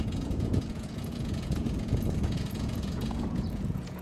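Bicycle rolling along the road with wind buffeting the microphone: a steady low rumble with scattered small clicks and rattles.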